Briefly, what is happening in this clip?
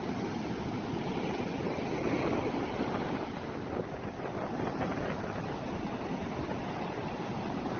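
Rough sea surf breaking and washing up a sandy beach in a continuous, steady roar of waves, with wind buffeting the microphone.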